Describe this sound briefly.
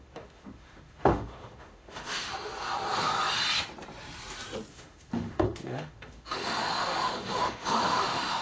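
A hand plane with a freshly sharpened blade shaving a pine board along the grain, cutting thin shavings.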